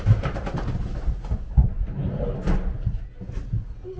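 A wet golden retriever shaking itself off: a rapid flapping of ears and fur in the first second, then a couple of sharp knocks and rustling as it moves under a towel.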